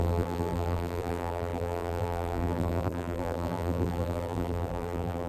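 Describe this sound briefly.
Motorboat under way: engine running steadily, with water rushing past the hull and wind on the microphone.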